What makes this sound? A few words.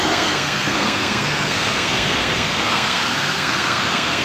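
car engine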